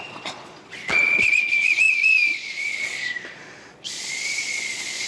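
Whistle blown in three blasts: a short one at the start, a warbling blast of about two seconds after a sharp hit, then another steadier blast of about two seconds near the end.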